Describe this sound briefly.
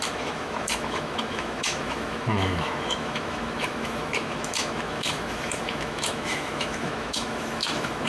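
Close-miked chewing of a lettuce wrap of marinated pork rib with raw garlic and pickled radish, with irregular crisp crunches and wet mouth clicks.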